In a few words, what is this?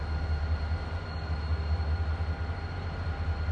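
diesel locomotive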